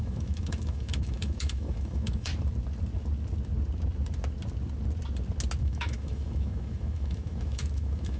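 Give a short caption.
Wood fire crackling: irregular sharp pops and snaps over a steady low rumble.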